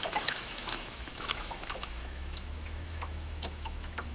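Scattered light clicks and taps of a crappie and the tackle being handled as the fish is unhooked in the boat, over a low steady hum that comes up about halfway through.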